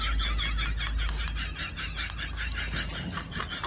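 Dry wheat straw rustling and crackling in a quick run of short crunches as it is trampled and pulled at.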